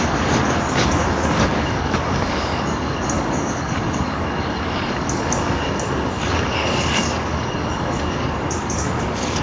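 Footsteps crunching through dry leaf litter on a woodland path, irregular crackles and rustles. A faint, steady, high-pitched whine runs underneath and stops about three-quarters of the way through.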